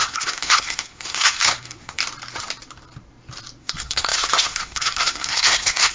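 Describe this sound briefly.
Foil wrapper of a Panini Select basketball card pack being torn open and crinkled by hand, with cards being handled and laid down.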